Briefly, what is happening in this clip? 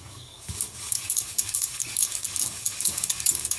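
Wooden rolling pin clicking and tapping against a hard countertop as a stuffed paratha is rolled out in dry flour.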